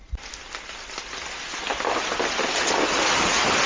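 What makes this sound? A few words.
chopping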